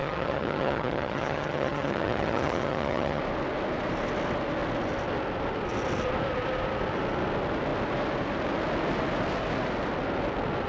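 Steady rush of airflow over a keychain camera carried aloft on a radio-controlled ASW 15 model glider, with a faint wavering whine under the noise.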